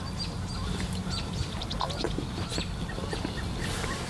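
Close-miked chewing and wet mouth clicks from eating a slice of cauliflower-crust pizza, with one sharp click a little over two seconds in, over a steady low hum.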